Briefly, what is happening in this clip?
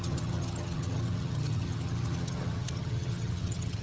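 Burning lump charcoal crackling and ticking with scattered sharp pops, over a steady low hum.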